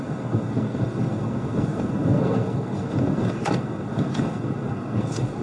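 Steady low rumble of a car's engine and tyres heard from inside the cabin while driving, with one sharp click a little under three and a half seconds in and two fainter ticks after it.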